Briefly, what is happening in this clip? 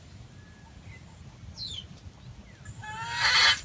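Red junglefowl (wild chicken) calling: one harsh call.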